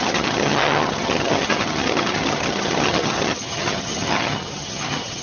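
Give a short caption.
Steel-sheet processing machinery running: a dense crackling rattle over faint steady hums.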